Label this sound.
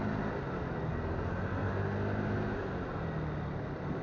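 motorcycle engine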